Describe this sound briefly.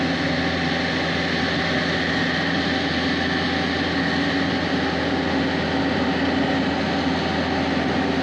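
Yanmar YH-series rice combine harvester running.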